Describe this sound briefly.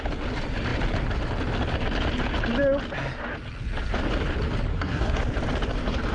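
Wind buffeting the microphone and mountain bike tyres rolling over a dry dirt trail, a steady loud rush of noise.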